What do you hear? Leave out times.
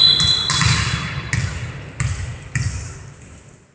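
Irregular thuds of a volleyball being bounced on a sports-hall floor over general hall noise.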